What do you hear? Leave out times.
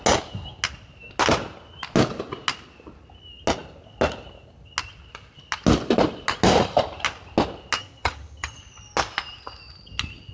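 Fireworks going off: dozens of sharp bangs at irregular intervals, some coming in quick clusters.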